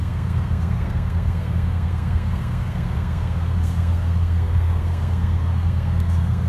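Steady low rumble of a car's engine and road noise, with no distinct separate sounds over it.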